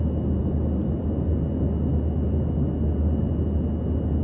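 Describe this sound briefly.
Steady cabin noise of an Embraer ERJ-145 jet: a loud, even rumble with a low hum, and thin high steady whines from its rear-mounted Rolls-Royce AE 3007 turbofan engines.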